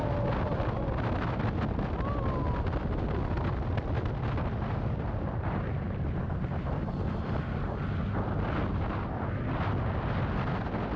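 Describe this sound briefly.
Wind rushing and buffeting over the camera microphone of a TVS Ntorq 125 Race XP scooter riding at highway speed, about 85 km/h. It is a loud, steady rush, heaviest in the low end, with the scooter's running and road noise under it.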